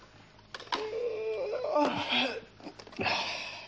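A person's wordless vocal sounds: a drawn-out wavering, voice-like note, then a sharp click about two seconds in, and a short breathy hiss near the end.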